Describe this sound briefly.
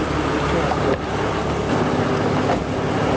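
Steady street and car-engine noise.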